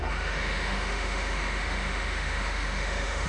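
Electric hand mixer beating cake batter. Its motor comes up to speed just after the start with a rising whine, then runs steadily.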